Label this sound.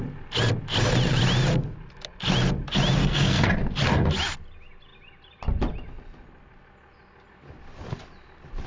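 camera handling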